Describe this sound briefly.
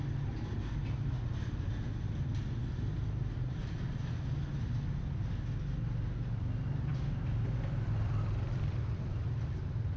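Steady low rumble of city street traffic and ambience.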